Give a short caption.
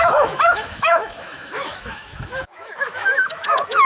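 Many dogs barking and yelping at once in an overlapping chorus, with whimpers among the barks.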